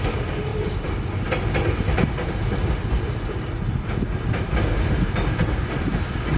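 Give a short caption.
Freight train of tank cars rolling across a railway bridge: a steady rumble of car wheels on the rails, holding at an even level.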